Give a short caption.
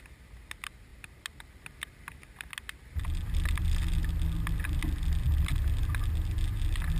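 Boat's outboard motor running with a steady low hum.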